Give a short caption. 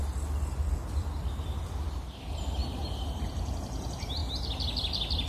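Outdoor ambience: small birds chirping and singing now and then, with a couple of quick falling trills, over a steady low rumble.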